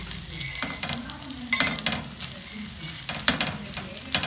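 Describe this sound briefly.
Meat patties frying in a little oil in a stainless steel pan: a steady soft sizzle broken by a few sharp pops of spitting fat.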